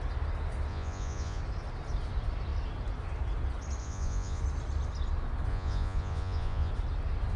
all the mornings of the ... - mar 16 2013 sat
Maribor, Slovenia, March 2013